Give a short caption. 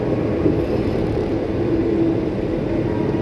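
Steady low hum inside a parked car's cabin: the engine idling with the air conditioning running.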